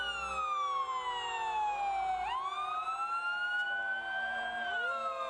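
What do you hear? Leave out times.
Several fire truck sirens sounding at once, overlapping slow rising-and-falling wails and faster yelps, with one long tone slowly falling in pitch underneath.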